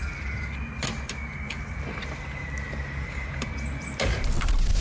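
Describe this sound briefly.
Porsche 964 Targa's air-cooled flat-six running as the car drives, with wind and road noise.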